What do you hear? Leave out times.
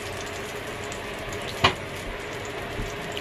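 Butter and meat juices sizzling steadily on a hot stovetop grill pan after the steaks come off.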